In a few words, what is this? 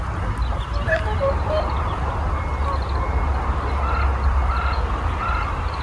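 ducks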